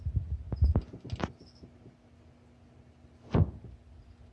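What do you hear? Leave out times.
Handling noise from a hand-held phone camera.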